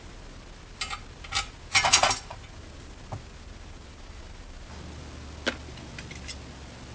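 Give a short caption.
Scattered clinks and knocks of small metal bolts and a metal mounting bracket being handled and set against an engine computer's case. There are about half a dozen short hits.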